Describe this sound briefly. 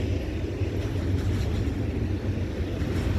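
A CN freight train passing close by.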